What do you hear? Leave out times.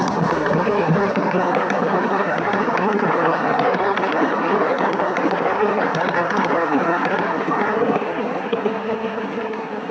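Gauge 1 model train running on garden track close by: a steady rumble and rattle of wheels on rail.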